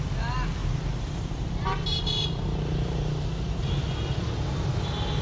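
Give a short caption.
Busy road traffic.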